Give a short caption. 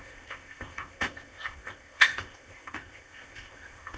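Wooden spoon stirring in a stainless steel pot of onion sauce, knocking and scraping against the pot in irregular clicks.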